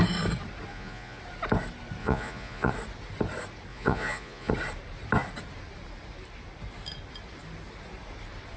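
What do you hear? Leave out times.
A chef's knife slicing button mushrooms on a wooden cutting board.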